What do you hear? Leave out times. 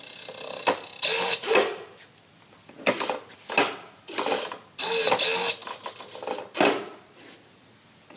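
Homemade wooden useless machine working: its small electric gear motor whirs in repeated stop-start spurts as the arm pushes the lid open and knocks the toggle switch back off. Sharp clicks and wooden knocks come from the switch and the lid.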